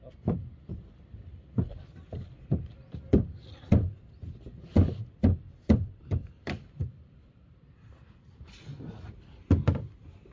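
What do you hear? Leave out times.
Hammer driving nails into plywood subfloor sheets over timber joists.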